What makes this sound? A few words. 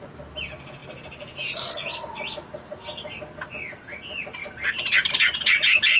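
hwamei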